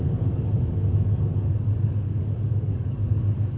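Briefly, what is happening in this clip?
Cummins ISL9 diesel engine of a 2012 NABI 416.15 transit bus, heard from inside the cabin, running with a steady low drone.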